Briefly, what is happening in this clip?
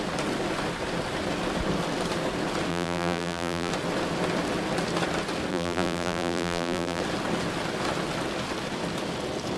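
Steady rain falling, an even wash of rain on surfaces with no break.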